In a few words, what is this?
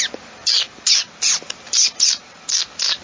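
chirping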